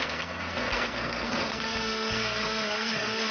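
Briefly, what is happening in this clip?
Hamilton Beach professional blender running a smoothie program, blending fruit, almond milk and ice cubes.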